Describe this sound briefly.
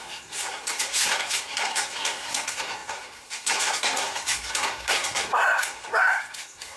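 Puppies playing in a wire crate.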